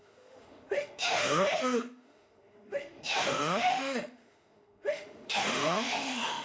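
A voice lets out three long, breathy cries about two seconds apart, each starting sharply and sliding up and down in pitch.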